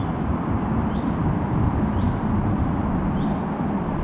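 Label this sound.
bird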